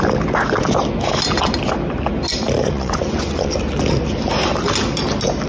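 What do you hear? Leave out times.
French bulldog chewing and licking at a tough tentacle held to its mouth: wet mouth sounds and irregular clicks of biting, with no steady rhythm.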